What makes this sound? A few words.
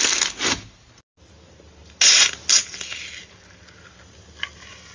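slime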